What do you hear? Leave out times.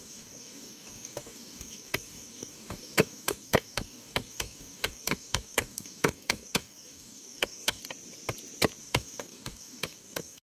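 Machete chopping a green wooden stick.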